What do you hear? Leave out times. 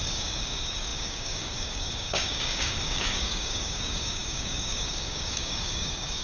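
Steady night chorus of crickets and other insects, with several high, even trilling tones.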